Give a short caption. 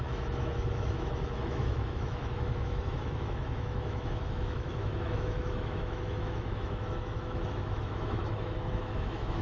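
Truck cab interior at highway speed: a steady low engine drone and road noise, with a thin steady whine above it.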